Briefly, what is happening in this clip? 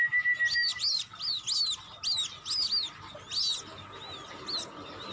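Newly hatched white-breasted waterhen chicks and a quail chick peeping continuously.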